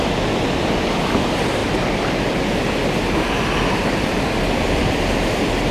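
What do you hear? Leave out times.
Steady rushing noise of a flowing river's current, even and unbroken.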